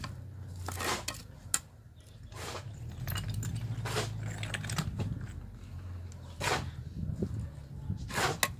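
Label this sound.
trowel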